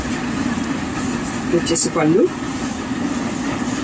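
A single short spoken sound about two seconds in, over a steady low background hum.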